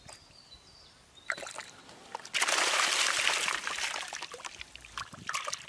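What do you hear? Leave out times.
Freshly caught fish being handled out of a wet cast net, with scattered wet slaps and rustles of net and fish on mud.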